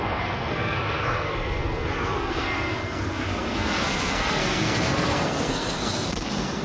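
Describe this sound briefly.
Eurowings Airbus A319-132 with IAE V2500 turbofan engines passing low overhead on final approach, gear down.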